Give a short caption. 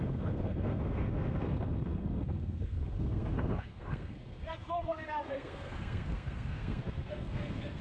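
Wind buffeting the microphone aboard a sailing racing catamaran, with water rushing past.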